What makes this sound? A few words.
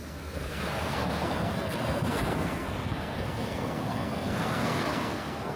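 ocean waves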